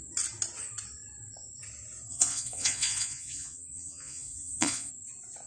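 Metal spoon clinking and scraping against a plate of rice as it is handled, a few sharp clinks, with the loudest knock about four and a half seconds in as the plate is set down on the floor mat.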